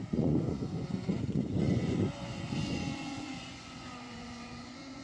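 High-speed electric RC boat running flat out, its 1600KV brushless motor on a 6S battery giving a steady whine. The whine drops a little in pitch and fades as the boat speeds away. A loud, uneven rumble covers the first two seconds.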